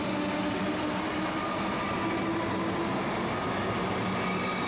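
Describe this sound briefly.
Comeng electric suburban train accelerating along the platform: traction motor whine rising slowly in pitch over the rumble of wheels on rail.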